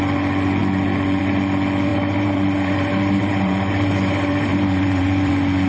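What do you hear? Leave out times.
Ultralight trike's engine and propeller droning steadily in flight.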